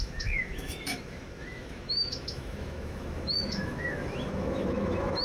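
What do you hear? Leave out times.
Small birds chirping.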